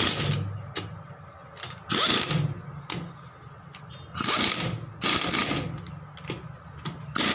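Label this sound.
air chuck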